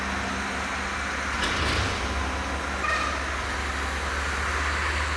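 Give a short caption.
Diesel tractor engines running steadily as a tipping trailer pulls away from a maize silage clamp and tractors work the pile.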